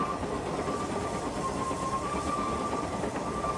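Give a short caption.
Narrow-gauge steam locomotive Welsh Pony running, heard from its tender: a steady rumble of wheels on rail and engine noise.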